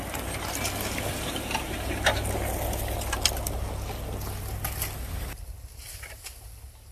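Toyota Land Cruiser 100-series engine running steadily at low speed as the truck drives through snow: a low drone with scattered crunches and cracks from the tyres and snow. About five and a half seconds in it drops away as the truck moves off.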